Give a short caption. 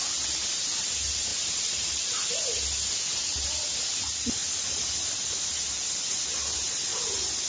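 Vijayalakshmi pressure cooker on a gas burner hissing steadily as steam escapes at its weight valve: the cooker is up to pressure, between whistles.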